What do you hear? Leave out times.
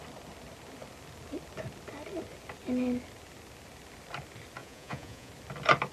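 Light clicks and taps of fingers handling a small plastic toy washing machine.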